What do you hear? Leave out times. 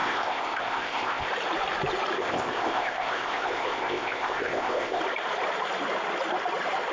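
Shallow river water flowing and trickling past the edges of shelf ice, a steady babbling.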